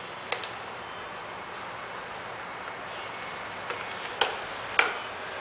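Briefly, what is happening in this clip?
Irregular plastic clicks and taps as hands fit and remove a mop cloth holder on the underside of a robot vacuum.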